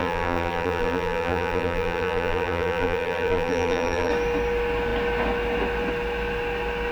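Accurascale Class 92 model electric locomotive with factory-fitted DCC sound running with a container train: a steady electric hum from its sound decoder over the rolling noise of wheels on the track.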